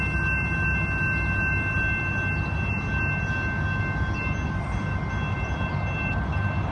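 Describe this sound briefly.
Double-stack intermodal freight train's well cars rolling past: a steady rumble and clatter of steel wheels on rail, with a steady high ringing tone held over it.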